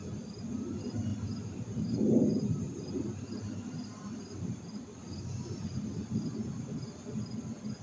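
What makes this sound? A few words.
cricket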